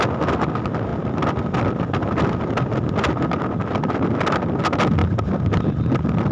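Loud wind rushing and buffeting the phone's microphone in a moving car, over road and engine noise, with frequent crackles from the gusts and a faint steady whine underneath.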